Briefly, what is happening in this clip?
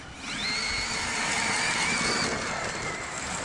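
Brushless electric RC truck at speed.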